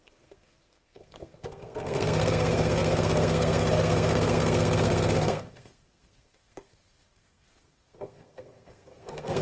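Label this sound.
sewing machine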